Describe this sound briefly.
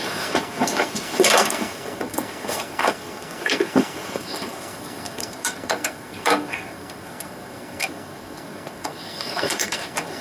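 Irregular small clicks and knocks of a screwdriver and multimeter test probes against a stereo receiver's metal chassis.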